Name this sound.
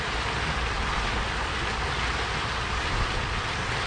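fountain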